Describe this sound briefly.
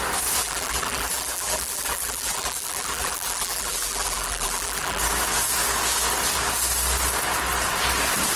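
Soft, hissy rustling of a tint brush working hair dye through damp hair, handled by plastic-gloved hands, in irregular strokes.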